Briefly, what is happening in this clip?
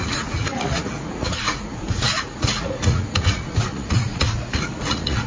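A metal spoon scraping and pressing cooked mango purée through a wire-mesh strainer, in repeated short strokes.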